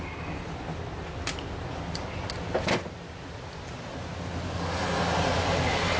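Sharp clinks and clicks of metal outboard carburetor parts being picked up and handled on a workbench, over a steady low hum. About four and a half seconds in, a louder, even rushing noise rises and holds.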